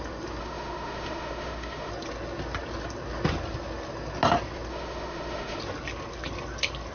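Beef broth in a one-pot rice dish bubbling at a boil while corn is stirred in with a silicone spatula, a steady wet bubbling. A sharp knock about four seconds in, with fainter taps just before and later, as the spatula hits the pot.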